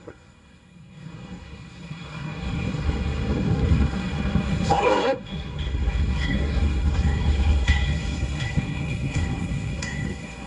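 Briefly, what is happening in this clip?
Diesel-electric locomotives hauling covered hopper cars past close by.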